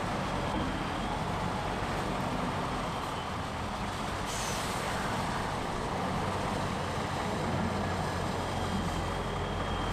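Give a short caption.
Heavy diesel engines of a Scania tipper truck and a Claas Torion wheel loader running steadily.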